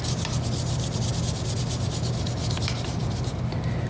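An oil pastel rubbed back and forth on paper, colouring in an area with a quick, even, faint scratching.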